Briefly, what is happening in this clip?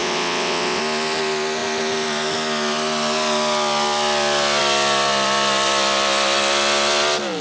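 Pro stock 4x4 pulling truck's big-block V8, carbureted through a single four-barrel, held at high, steady revs under full load while dragging the sled.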